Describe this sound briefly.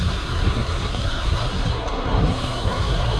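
Steady wind rumble on the microphone and road noise from a bicycle riding at speed.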